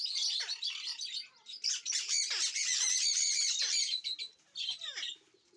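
Alexandrine parakeet screeching: harsh, rasping high-pitched calls in a near-continuous run that is loudest in the middle, with several calls sliding down in pitch, then shorter calls with gaps near the end.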